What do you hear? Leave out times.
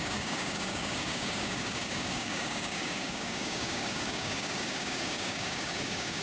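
Ocean surf washing around rocks at the shoreline: a steady rushing noise that swells and eases a little.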